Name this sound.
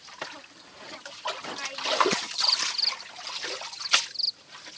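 water splashing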